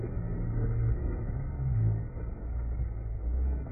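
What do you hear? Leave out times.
Low, uneven rumble of wind buffeting the microphone beside choppy lake water.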